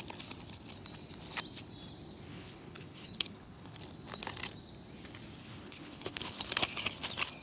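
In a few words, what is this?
knife scraping wood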